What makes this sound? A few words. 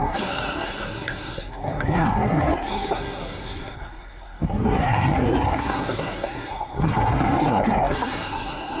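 water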